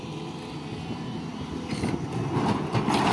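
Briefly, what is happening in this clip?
SANY SY210C crawler excavator's diesel engine running steadily as it works boulders, with repeated clanks and knocks of rock against rock and the steel bucket.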